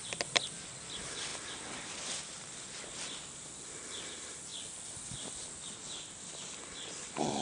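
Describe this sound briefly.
Rocky Mountain Horse moving over pasture ground.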